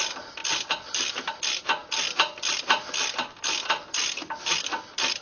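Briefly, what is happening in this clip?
Hand ratchet clicking rapidly and steadily as the four unit-bearing hub nuts on a Dana 60 front knuckle are run down tight.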